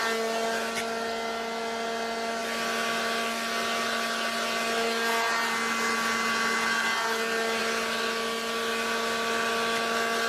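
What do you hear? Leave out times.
Heat gun running: a steady motor whine over rushing air as it blows hot air onto vinyl wrap on a motorcycle fork tube to shrink it tight.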